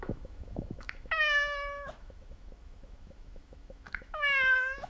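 Domestic cat meowing twice, about three seconds apart, each meow under a second long, over a low rumble.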